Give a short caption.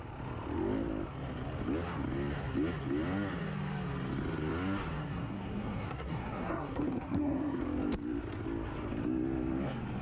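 Dirt bike engine revving up and down over and over.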